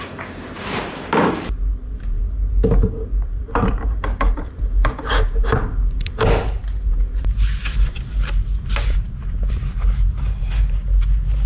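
Plastic and metal toddler-trike parts being handled and fitted together: a string of knocks, clicks and rubbing, with two louder sharp knocks, about a second in and about six seconds in, over a steady low hum.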